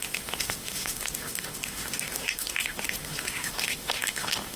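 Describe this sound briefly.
A cat licking and chewing soft food from a small cup close to the microphone.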